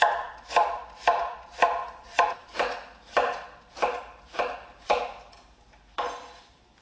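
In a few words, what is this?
knife chopping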